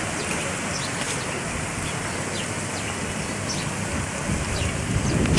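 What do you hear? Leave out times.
Outdoor ambience.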